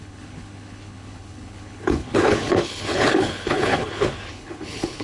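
Handling noise on a worktable: the clear dish of painted eyes and a paintbrush are clicked, knocked and slid about, in a cluster of sharp clicks and rubbing that starts about one and a half seconds in, with one more sharp click near the end. A faint steady hum lies under it.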